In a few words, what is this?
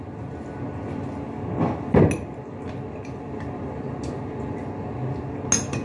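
cutlery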